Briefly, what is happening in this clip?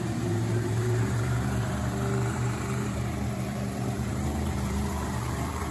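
The Shark Attack monster truck's engine running loud, its note stepping up and down as it is driven onto the dirt course.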